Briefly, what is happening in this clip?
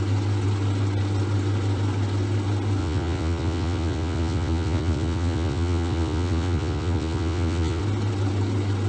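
Beef mince in taco sauce simmering in a frying pan with a steady hiss, over a constant low hum.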